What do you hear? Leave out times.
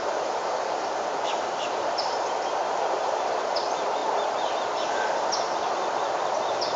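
Outdoor ambience: a steady background hiss with small birds chirping in short, high calls throughout and a few rapid trills.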